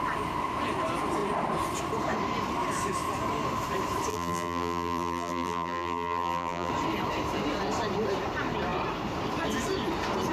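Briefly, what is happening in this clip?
Cabin noise of an SMRT C151B metro train running on elevated track.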